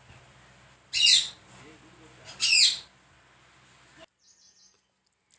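Indian ringneck parakeets calling: two loud, high calls that fall in pitch, about a second and a half and two and a half seconds in, then a few faint short calls near the end.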